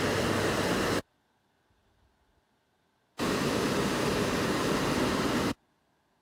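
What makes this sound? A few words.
car wash dryer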